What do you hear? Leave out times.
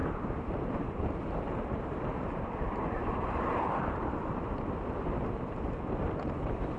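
Wind rushing over the microphone with steady road noise during a bicycle ride.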